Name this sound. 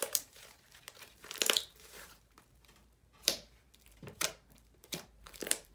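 slime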